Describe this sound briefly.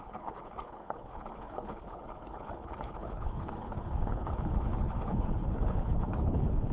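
Wind buffeting the microphone over the rumble and rattle of a mountain bike rolling along a rough dirt trail, with scattered clicks and knocks from the bike over bumps.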